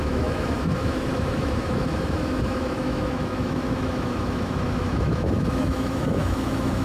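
Heavy-equipment engine running steadily with an even mechanical hum. There are a couple of light knocks about two-thirds of the way through.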